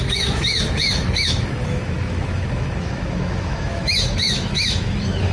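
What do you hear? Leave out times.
Rose-ringed parakeet calling in runs of short, sharp repeated screeches.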